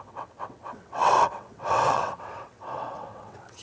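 A man breathing heavily without voice: a few quick short breaths, then two strong exhalations and a longer, softer one. It is a demonstration of pent-up tension being released through the breath.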